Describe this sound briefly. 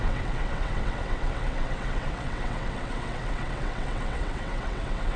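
Y-train diesel railcar running, heard from the driver's cab as a steady low rumble with a few sharp clicks.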